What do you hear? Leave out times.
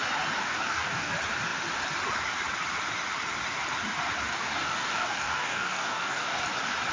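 Small river's water rushing and flowing steadily, an even hiss with no breaks.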